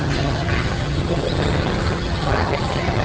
Zhongzheng District, Keelung - chatting and playing chess
A group of elderly people chatting and playing chess sitting on the side of the road, Sony PCM D50 + Soundman OKM II
基隆市 (Keelung City), 中華民國, 24 June 2012